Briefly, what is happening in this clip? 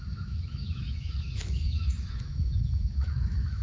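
Outdoor ambience: a steady low rumble on the microphone.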